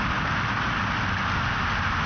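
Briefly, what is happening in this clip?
Steady outdoor background noise.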